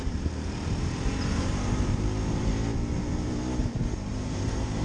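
Motorcycle engine running while riding at low speed, its revs easing down gradually, with a brief dip about four seconds in.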